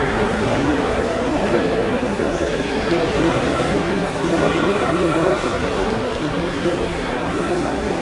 sonic survey of 18 spaces in the Istanbul Technical University Architecture Faculty
March 2010